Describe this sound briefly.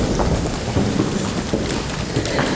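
Footsteps of several people in hard-soled shoes walking on a wooden stage floor, a scatter of irregular knocks.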